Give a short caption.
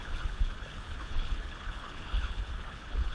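Shallow river water running over a gravel bed in a steady rush, with wind buffeting the camera microphone in irregular low gusts.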